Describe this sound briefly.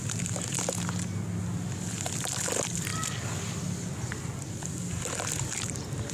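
Hands squishing and swishing through a basin of wet sand-cement slurry.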